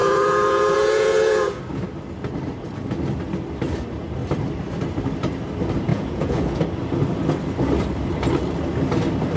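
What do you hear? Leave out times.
Lima Shay geared steam locomotive hauling log cars, with a steady rumble and clatter of the train rolling on the rails.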